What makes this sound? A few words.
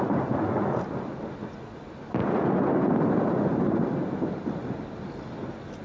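fireworks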